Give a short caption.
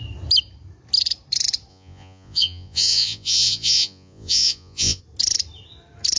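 A small caged songbird calling.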